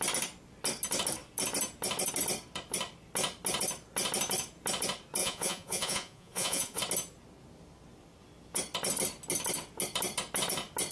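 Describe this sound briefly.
A spoon and knife worked as an improvised telegraph key, clicking out railway Morse code in quick runs of sharp metallic clicks.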